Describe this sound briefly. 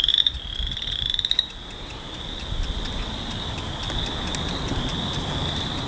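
A dense chorus of frogs.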